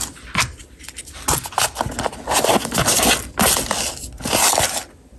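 Jewelry packaging being handled: paper crinkling and tearing in short, irregular bursts, with a few sharp clicks, stopping a little after four and a half seconds in.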